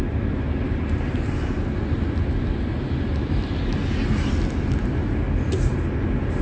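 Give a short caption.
Car interior road noise from a dashboard camera on a moving car: a steady low rumble of tyres and engine, with small clicks and a couple of brief louder bumps.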